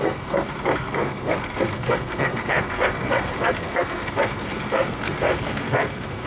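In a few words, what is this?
steam locomotive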